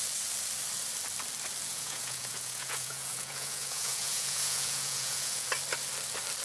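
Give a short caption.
Hamburger patties sizzling loudly on the wire grate of a small charcoal grill, fat spitting onto the hot coals. A metal spatula clicks against the grate a few times as the patties are turned.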